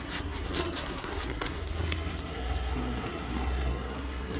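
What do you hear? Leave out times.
Cardboard box flaps rustling and scraping, with a string of sharp knocks and bumps as a boxed vacuum cleaner is worked out of its packaging. A steady low rumble runs underneath.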